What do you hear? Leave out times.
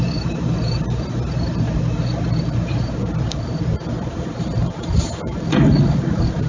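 Crickets chirring steadily in a continuous high trill.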